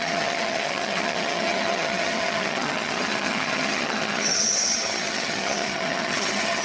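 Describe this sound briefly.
Plastic pipe extrusion line machinery running: a steady mechanical hum and hiss with several held tones, briefly dipping in level a few times.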